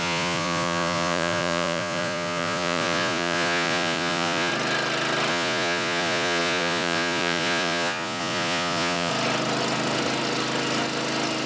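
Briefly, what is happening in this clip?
Small gas engine of a 25-ton hydraulic log splitter running steadily, its note shifting a few times as the splitter works.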